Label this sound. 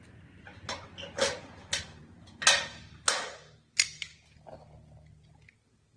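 cordless drill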